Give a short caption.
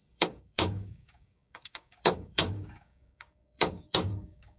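Hammer striking a brass drift block to knock the tab of a locking washer over against the retaining bolt of a Turner gearbox's output flange.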